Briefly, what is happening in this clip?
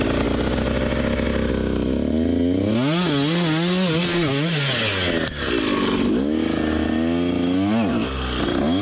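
Dirt bike engine revving up and down in repeated swells as the rider works the throttle, labouring up a steep, rocky trail.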